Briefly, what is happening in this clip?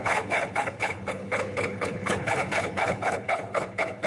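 Double-head vegetable cutter machine running with a steady motor hum.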